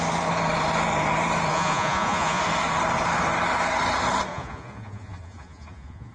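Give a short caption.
A heavy vehicle's engine running.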